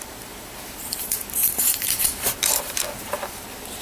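Packaging of a small surface-mount chip being opened by hand: a cluster of sharp plastic clicks and short crinkles starting about half a second in and lasting about two seconds.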